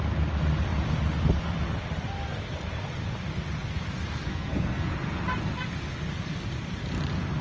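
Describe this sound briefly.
Steady low outdoor rumble of traffic noise.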